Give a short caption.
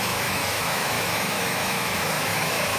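Steady rain falling, an even hiss that holds at the same level throughout.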